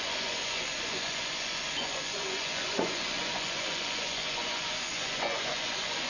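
Steady hiss of steam escaping from a hot steam locomotive. Two sharp knocks, about two and a half and five and a half seconds in, come from tools working in the open smoke box.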